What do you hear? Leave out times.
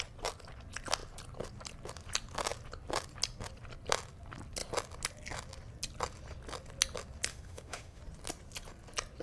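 Close-up chewing and biting of chicken leg meat eaten off the bone by hand.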